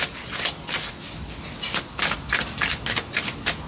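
A tarot deck being shuffled by hand, heard as a faint, quick run of soft clicks and slaps as the cards fall against each other.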